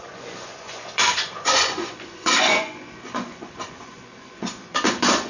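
Sharp clattering knocks and clanks in two bursts: a few strikes and a longer scrape about one to two and a half seconds in, then more knocks near the end.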